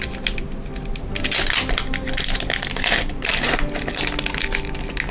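Foil wrapper of a Pokémon booster pack crinkling and tearing as it is ripped open by hand, in a run of irregular crackles with the sharpest ones about one and a half seconds in and again around the middle.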